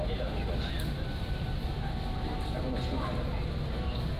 Seyseykedan No Sikoki No Pongso No Tao, Taiwan - In the airport lobby
In the airport lobby
Taitung County, Lanyu Township, Lanyu Airport (KYD)